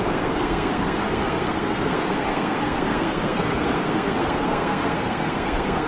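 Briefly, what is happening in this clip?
Steady room noise: an even hiss with a low rumble underneath, unchanging throughout, with no speech.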